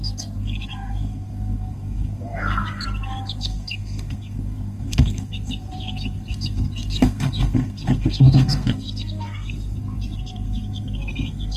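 Downy chicks of a crake (sesintaran) and a snipe (berkik) peeping with short, high chirps, some of them falling in pitch. A sharp click comes about five and a half seconds in, then scattered knocks and rustling for a few seconds, over a steady low hum.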